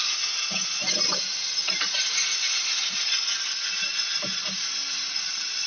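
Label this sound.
electric screwdriver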